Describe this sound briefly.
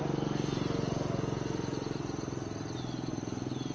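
Insects trilling steadily in high, pulsing tones.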